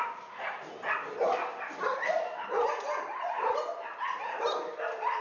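Many shelter dogs barking and yipping at once from their kennel runs, a continuous overlapping din with no break.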